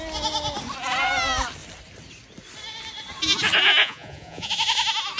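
A mixed flock of grazing sheep and goats bleating, several separate quavering bleats from different animals.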